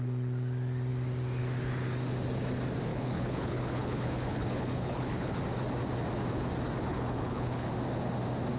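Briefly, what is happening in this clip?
Single-engine aerobatic plane's propeller and engine running under heavy wind rush.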